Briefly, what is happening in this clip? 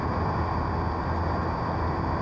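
Motor and propeller of a radio-controlled P-51D Mustang model heard from its onboard camera in a long climb: a steady high whine over constant rushing wind noise.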